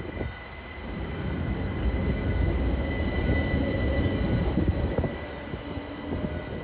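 Gothenburg M32 low-floor tram moving past close by: a steady electric whine from its traction equipment over the rumble of its wheels on the rails. The rumble grows louder about one and a half seconds in and eases off near the end.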